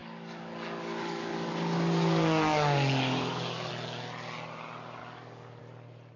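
Propeller airplane flying past: the engine drone swells, drops in pitch as it passes about two and a half seconds in, then fades away.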